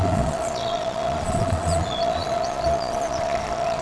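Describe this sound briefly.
Class 70 diesel freight locomotive approaching with a train of ballast wagons.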